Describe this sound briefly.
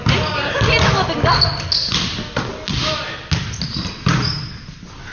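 Volleyballs being struck and bouncing on a gymnasium's wooden floor: repeated, irregular sharp impacts in a large echoing hall, mixed with people talking.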